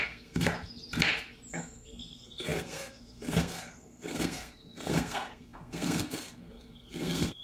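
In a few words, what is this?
knife chopping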